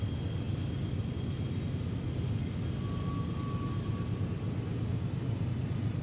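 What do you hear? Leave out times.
Train running, a steady low rumble and drone at an even level.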